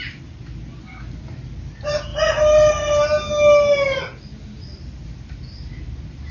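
A rooster crowing once: a single drawn-out call of about two seconds, starting about two seconds in and dropping slightly in pitch at its end.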